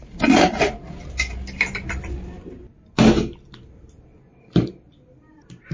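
Clatter and knocks of metal cookware being handled, an aluminium pressure cooker and serving dishes, with one sharp knock about two and a half seconds in and another a little later. Near the end, a steel ladle scrapes and scoops thick mutton curry on a ceramic plate.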